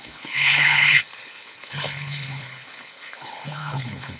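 A man's low, wordless vocal sounds, three of them in a row, each under a second long: the noises of a man in a possession trance. A steady high chirring of crickets runs underneath.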